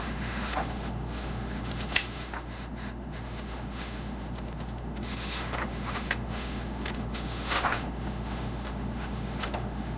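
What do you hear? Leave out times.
Paper pages of a handmade journal being turned and handled by hand: irregular rustles and swishes, with a few louder page turns.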